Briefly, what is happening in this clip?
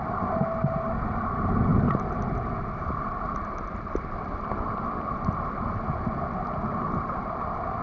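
Muffled underwater ambience picked up by a submerged camera: a steady hiss over a low rumble.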